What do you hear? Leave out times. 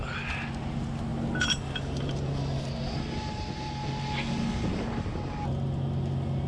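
A fishing trawler's engine and deck machinery hum steadily on deck.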